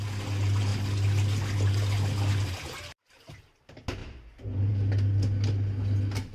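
Haier semi-automatic washing machine agitating a load of laundry: the motor hums steadily under the sloshing, churning water. It stops a little under three seconds in, starts again around four and a half seconds, and dies away near the end.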